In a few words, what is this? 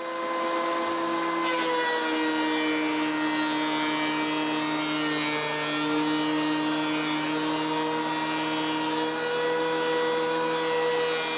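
thickness planer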